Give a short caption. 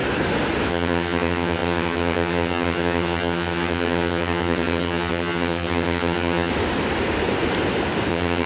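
Shallow rocky river flowing in small rapids over and around boulders: a steady rush and babble of water.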